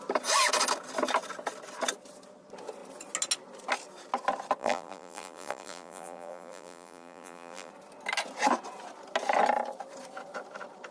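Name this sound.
wood rasping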